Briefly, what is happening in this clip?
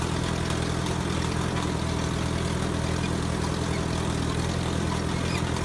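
Small farm tractor's engine running steadily as the tractor drives along, heard from on board: an even, low engine note that holds without change.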